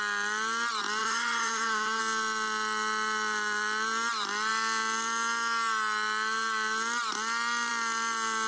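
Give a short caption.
Stihl two-stroke chainsaw running at high revs under load, ripping lengthwise along a log in a freehand milling cut.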